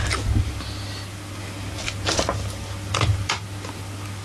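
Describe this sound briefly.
Irregular clicks, taps and scraping of a screwdriver and gloved hands working on a chainsaw's carburettor, fuel line and plastic housing.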